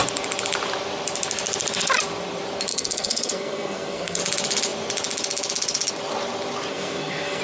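A hammer strikes a nail into a small wooden block with one sharp knock, followed by four short bursts of rapid, even clicking over a faint steady hum.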